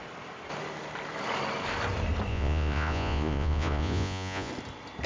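Truck engine running as a truck pulls away, a deep rumble that grows louder about two seconds in.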